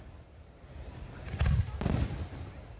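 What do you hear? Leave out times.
Fireworks display shells bursting in loud booms that come in pairs.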